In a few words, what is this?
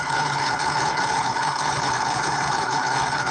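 electric motor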